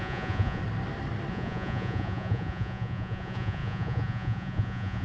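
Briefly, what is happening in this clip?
1997 Polaris XLT snowmobile's three-cylinder two-stroke engine running under way along the trail.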